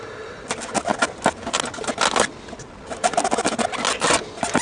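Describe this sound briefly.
Spiral rasp tool being twisted and worked in and out of a puncture in a car tyre's tread, reaming the hole for a plug: irregular scraping of metal against rubber with sharp clicks.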